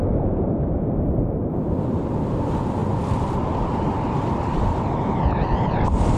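Rushing whitewater, with wind buffeting the microphone, as a steady loud roar. A faint steady whine joins it about two and a half seconds in.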